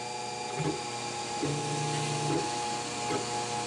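Wanhao Duplicator 4 3D printer's stepper motors whining in pitched moves that change tone about once a second as the print head lays down a small part, over a steady hum.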